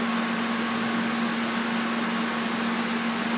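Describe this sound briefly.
TIG welding arc from a Lincoln Square Wave TIG 200 running without a break: a steady buzz with hiss as weld metal is built up on the part.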